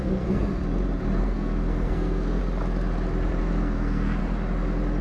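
Suzuki GSX-R 600 inline-four engine running through a new aftermarket exhaust as the bike rides off, with a heavy low rumble. Near the end the engine's pitch climbs as it revs up.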